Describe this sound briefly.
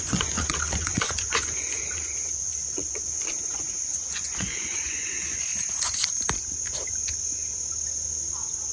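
Footsteps on a muddy woodland trail.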